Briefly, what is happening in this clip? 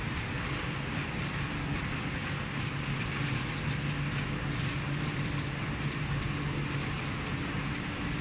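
Paper-box roll die-cutting and stripping machines running steadily on a factory floor: a loud, continuous mechanical din with a steady low hum underneath.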